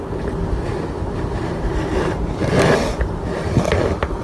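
Low rumble of a handheld phone camera being moved about, with a few light clicks and a brief soft scrape a little past halfway, from handling a plastic bowl and utensils on a kitchen counter.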